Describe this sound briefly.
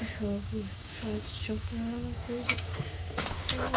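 Steady high-pitched insect chorus, with short low pitched notes and a few sharp clicks.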